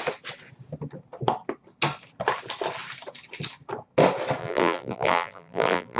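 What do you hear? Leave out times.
Packaging of a Panini Playbook hockey card box being handled and opened by hand.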